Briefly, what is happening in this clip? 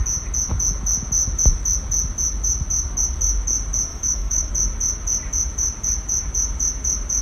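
Insects trilling in a steady, high-pitched chorus of rapid even pulses, over a low rumble.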